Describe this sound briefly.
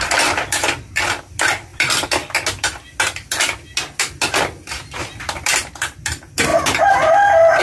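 Small clams and snail shells clattering against a metal wok as they are stirred, in many quick clicks and knocks.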